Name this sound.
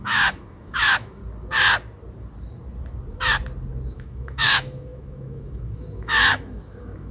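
jay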